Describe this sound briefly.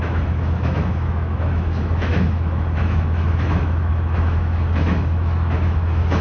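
KiHa 126 diesel railcar running along the line, heard from inside the car: a steady low diesel engine drone with regular clicks of the wheels passing over rail joints.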